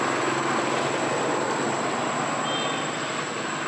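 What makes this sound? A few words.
engine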